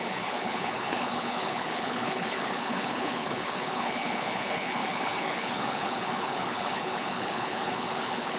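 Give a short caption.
Shop vac running steadily: a constant rush of air with a faint high whine from the motor.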